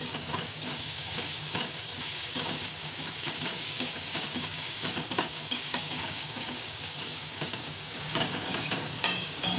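Chopped chicken and vegetables sizzling as they stir-fry in a metal wok, stirred continuously so the utensil scrapes the pan in irregular strokes. The chicken has just gone in raw and is being seared with the vegetables.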